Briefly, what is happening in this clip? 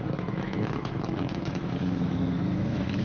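Rally cars racing past one after another, engines revving up and down through gear changes.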